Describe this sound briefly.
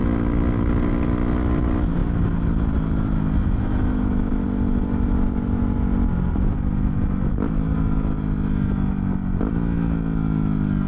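Yamaha WR250R's 250 cc single-cylinder engine under way, heard from the rider's seat.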